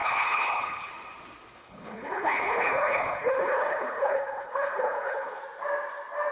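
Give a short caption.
A dog giving a run of long, high-pitched whining cries.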